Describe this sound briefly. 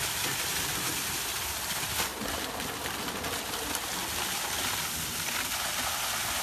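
A heavy stream of water gushing and splashing steadily over a tractor's bodywork and into the muddy puddle beneath it.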